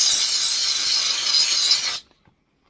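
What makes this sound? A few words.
steam cleaner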